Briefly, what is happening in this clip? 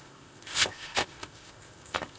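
Crisp rustles and knocks of napa cabbage and celery being handled and cut with a kitchen knife on a wooden chopping board: a few scattered sounds.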